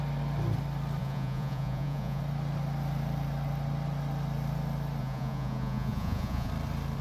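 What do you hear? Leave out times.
Meccanica Benassi Fox 110 4WD ride-on brush mower running steadily under load as it cuts through tall grass and brush.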